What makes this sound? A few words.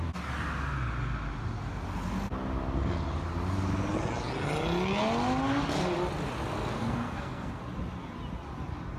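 car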